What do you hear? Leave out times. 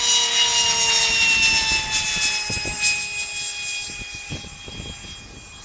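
Electric ducted fan on a radio-controlled helicopter running at full power just after being switched on: a loud high-pitched whine over a rush of air, its pitch sagging slowly.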